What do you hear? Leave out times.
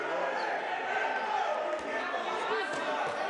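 Many voices of players and spectators calling and chattering, echoing in a large sports hall, with a handball bouncing on the wooden court now and then.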